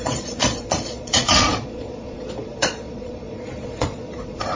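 Perforated metal ladle scraping and knocking against an aluminium kadai while stirring urad dal roasting in oil. A cluster of scrapes and taps comes in the first second and a half, then a few single knocks.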